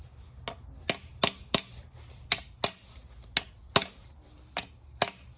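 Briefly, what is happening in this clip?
A heavy hammer drives a helical crankshaft gear onto its keyed crankshaft nose.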